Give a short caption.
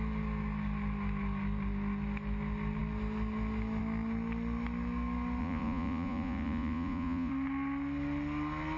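2001 Honda CBR600 F4i's inline four-cylinder engine heard from on board at speed.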